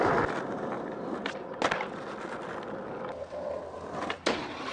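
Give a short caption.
Skateboard wheels rolling over concrete pavement in a loud, steady roar for most of the stretch, broken by sharp wooden clacks of pops and landings.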